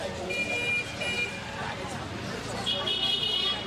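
A vehicle horn on a busy street beeps twice in quick short blasts about half a second in, then gives a longer honk near the end, over people's voices and passing traffic.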